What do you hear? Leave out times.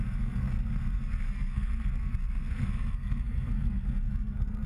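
2000 Subaru Impreza 2.5RS's 2.5-litre flat-four engine running under load as the car drives on ice, with the hiss of studded ice racing tyres on the ice.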